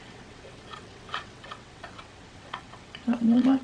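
A few faint, irregularly spaced clicks from the control dial on the head of a BenQ Genie desk lamp as it is turned and pressed to change the light's colour temperature. A short hummed voice sound comes near the end.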